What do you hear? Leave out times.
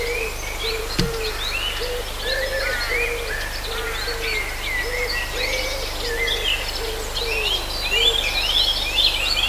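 Many songbirds singing and chirping together from the riverbanks.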